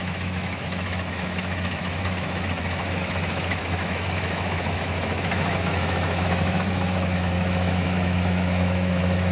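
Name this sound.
combine harvester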